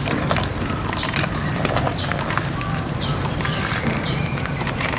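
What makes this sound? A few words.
bird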